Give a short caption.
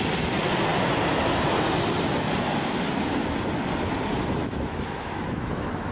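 Boeing 787 Dreamliner on final approach with gear down, its twin turbofan engines passing low overhead.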